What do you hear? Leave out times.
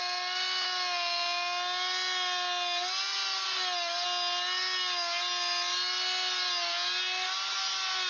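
Table-mounted router with a 1/2-inch bottom-bearing bit running, a steady high whine that sags briefly in pitch again and again as the bit bites into the edge of a Baltic birch plywood ring, trimming it flush to a template.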